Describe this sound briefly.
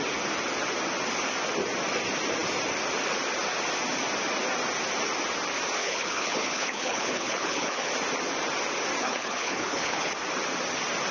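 Steady wash of water splashing from several swimmers doing front crawl in an indoor pool, an even rushing noise with no let-up.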